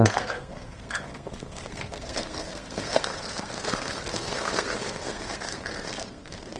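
Thin clear plastic bag crinkling and rustling as a wrapped blender part is handled and pulled out of it. It is steady and busy, and stops about six seconds in.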